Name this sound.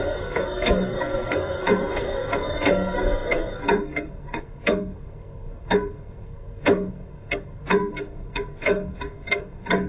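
ticking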